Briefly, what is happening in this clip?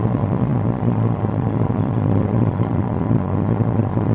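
Steady low drone of engine and road noise heard from inside a moving vehicle's cabin.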